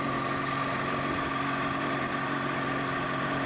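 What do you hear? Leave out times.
Motorboat engine running at a steady pitch while towing an inner tube at speed, with the rushing hiss of the boat's wake.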